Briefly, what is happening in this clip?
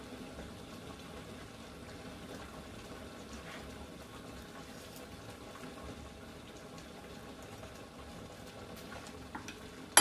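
Pot of meat and tomato sauce simmering and bubbling steadily on the hob.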